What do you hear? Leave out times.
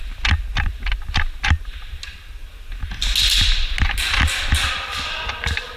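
Indoor airsoft skirmish: many sharp snaps and taps of airsoft guns firing and BBs hitting plywood and cardboard barriers, with heavy footfalls and thumps. Several louder bursts of noise and some shouted voices are mixed in.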